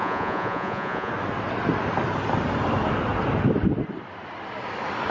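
Wind buffeting the microphone over steady street traffic noise. About three and a half seconds in, a louder burst of wind rumble cuts off sharply, and the noise then slowly builds back.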